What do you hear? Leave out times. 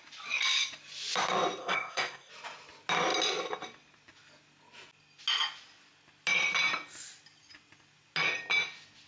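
Ceramic plates and bowls being set down on a countertop and stacked on one another: a series of sharp clinks, some with a short ringing tail, spaced out by brief pauses.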